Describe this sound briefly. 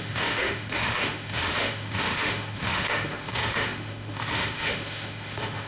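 Kitchen knife dicing a small onion on a wooden cutting board.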